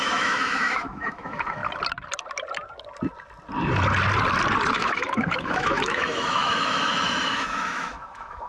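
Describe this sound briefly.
Scuba diver breathing through a regulator underwater.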